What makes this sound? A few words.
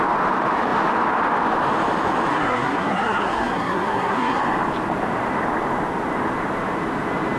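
jet airliner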